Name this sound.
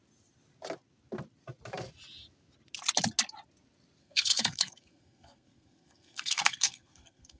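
water splash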